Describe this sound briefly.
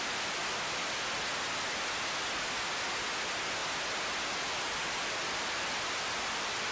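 Analog television static.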